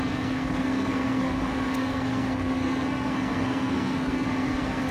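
Fan running with a steady hum and one constant low tone.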